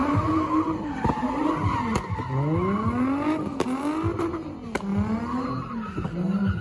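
Nissan 350Z's 3.5-litre V6 revving up and off about once a second while drifting donuts, with tyres screeching and a few sharp cracks.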